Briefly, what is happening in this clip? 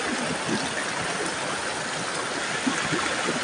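Shallow stream flowing over rocks and boulders: a steady rush of water.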